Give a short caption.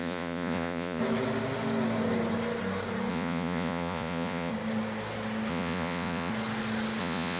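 Two pickup trucks, a Ford F-150 EcoBoost and a Duramax diesel, accelerating hard down a quarter-mile drag strip.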